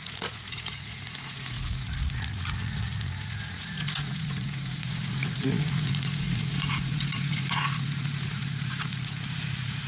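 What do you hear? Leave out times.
Balut and hot dogs boiling in a chili-garlic sauce, sizzling with scattered sharp crackles and pops.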